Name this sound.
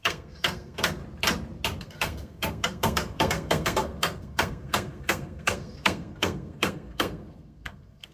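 hammer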